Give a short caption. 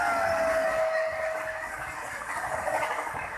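Electric locomotive of a Rajdhani Express sounding one long horn blast as it approaches at full speed.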